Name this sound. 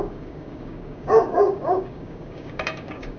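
dog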